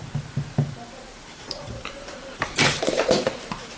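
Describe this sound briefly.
Handling of the aluminium electric moka pot's metal parts.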